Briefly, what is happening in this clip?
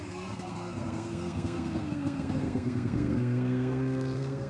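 Modern snowmobile engines running as sleds ride past on a snow trail.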